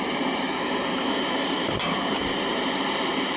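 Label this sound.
fan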